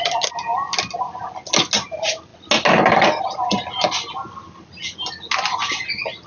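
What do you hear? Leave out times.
Light metal clicks and taps of a screwdriver working the shaft coupling between a salvaged washing-machine motor and a pump head.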